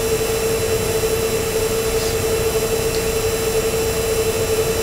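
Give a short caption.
Dell PowerEdge R210 II 1U rack server running while it boots its operating system, its cooling fans settled to about their quietest. The fans give a steady hum with one clear mid-pitched whine over a faint hiss.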